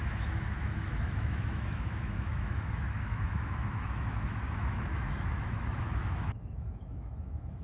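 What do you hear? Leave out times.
Steady rushing outdoor noise with a deep rumble.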